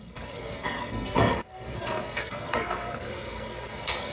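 Kitchen utensils clinking and knocking against a glass mixing bowl and a pan as batter is mixed, with the loudest clatter about one and a half seconds in.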